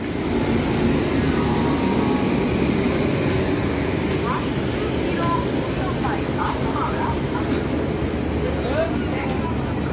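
Busy railway station platform: a steady, loud low rumble and hum of trains and the station, with snatches of distant voices midway and near the end.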